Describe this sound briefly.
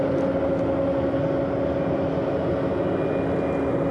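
Bobcat T770 compact track loader's diesel engine running steadily under load, with a constant whine held at one pitch.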